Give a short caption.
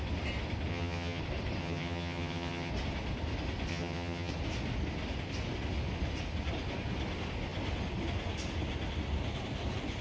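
ALCO diesel locomotive hauling a goods train at speed, sounding its multi-tone horn in three blasts.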